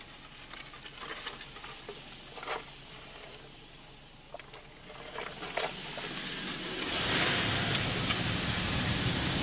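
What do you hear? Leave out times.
Belanger Saber SL1 touch-free car wash spraying water onto a car, heard from inside the cabin: a quiet hum with a few drips and ticks.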